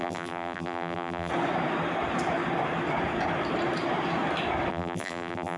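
Soft, wet mouth clicks of someone chewing dried cranberries, a few scattered smacks over a steady background hiss.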